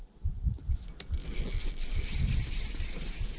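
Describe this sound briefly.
Spinning reel being cranked.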